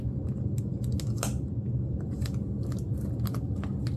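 Clear plastic binder pocket pages crinkling and clicking as photocards are handled and slid into their sleeves: a run of small scratchy clicks with one sharper click about one and a half seconds in, over a low steady hum.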